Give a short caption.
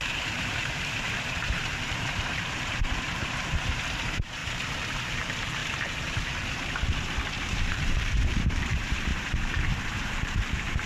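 Mountain waterfall rushing: a steady hiss of falling water.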